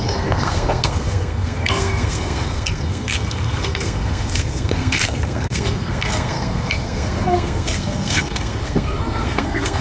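Irregular sharp clicks and taps as small knife blades slit green chilies and the chilies drop into clay bowls, with chickens clucking in the background.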